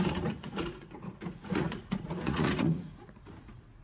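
Knocks and rattles of a window regulator assembly being maneuvered and fitted into a car door's metal shell, a run of clunks over about three seconds that then dies down.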